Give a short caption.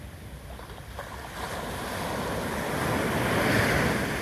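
Small waves breaking and washing up a sandy beach on a calm sea.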